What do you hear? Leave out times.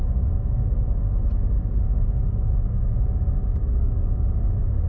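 An engine running at a constant speed.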